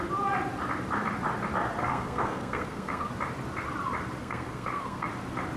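Animal chirping in a rapid series of short, high calls, about four a second, some sliding in pitch, over the steady hum of an outdoor ground.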